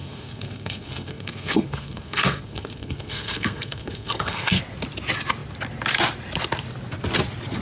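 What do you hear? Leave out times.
Oracle cards being handled on a cloth-covered table: shuffled, dealt and slid into place, with soft paper rustles and light taps and flicks.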